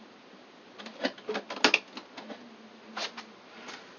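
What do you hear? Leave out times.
A bare ground wire being bent and pushed into place among the wires of a breaker panel: irregular small clicks, taps and scrapes of wire against wire and metal, coming in bunches.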